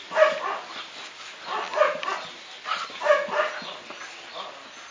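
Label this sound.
dog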